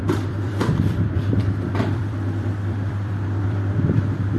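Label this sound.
cardboard box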